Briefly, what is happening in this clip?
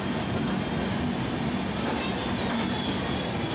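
Passenger train coaches rolling past close by: a steady rumble of wheels on rails.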